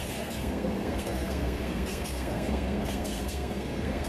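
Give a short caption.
Loaded coal hopper cars rolling past: steady wheel-on-rail rumble with rapid clicking over the rail joints and intermittent high-pitched wheel squeal.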